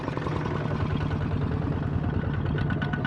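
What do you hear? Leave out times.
Small farm tractor engines, from two-wheel walking tractors and a mini tractor, running under load as they pull rice-laden trailers through mud. The sound swells and fades as each machine passes.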